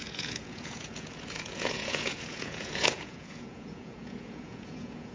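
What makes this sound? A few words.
sieve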